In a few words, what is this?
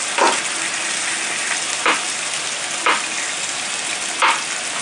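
frying pan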